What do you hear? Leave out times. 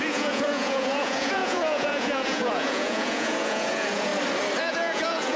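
A pack of four-cylinder midget race cars running hard on a dirt oval. Several engines sound at once, their pitch rising and falling over and over as they lift and get back on the throttle through the turns.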